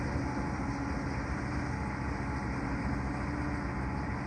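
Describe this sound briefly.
Heavy diesel engine running steadily at idle: an even low rumble with a steady hum that does not change.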